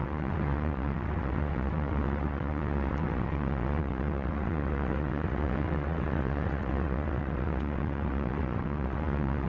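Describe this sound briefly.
Steady, unbroken drone of jet engines and rushing air in the passenger cabin of an Airbus A319 in cruise, heard from a seat.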